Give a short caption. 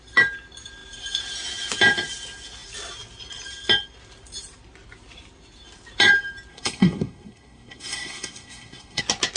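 Potting mix being scooped, poured and stirred by hand in a makeshift bowl: scattered clinks and knocks with several short rustling pours.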